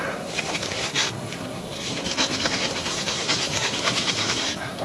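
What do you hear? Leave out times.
Toothbrush bristles scrubbing a small dirt-crusted metal watch fob in quick scratchy strokes, in several bursts with short pauses between them.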